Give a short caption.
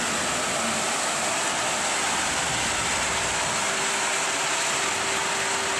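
Lamborghini Aventador's V12 engine revving, its pitch climbing and falling several times.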